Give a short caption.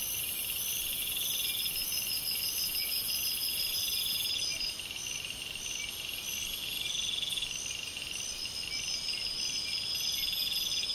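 Night chorus of crickets and other insects.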